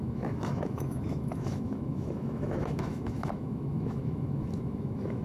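Samoyed puppy in a plastic cone chewing and nosing at a chew toy: irregular sharp clicks and taps of teeth and cone on the toy, over a steady low hum.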